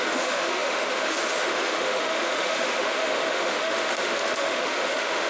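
Steady background hiss with a faint steady hum. About three and a half seconds in, a few light metallic ticks come as a pocket screwdriver works inside a 6.0 Powerstroke injector body.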